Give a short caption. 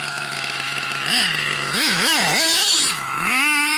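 Nitro RC monster truck's small two-stroke glow engine revving in repeated blips, its pitch swooping up and down as the throttle is worked.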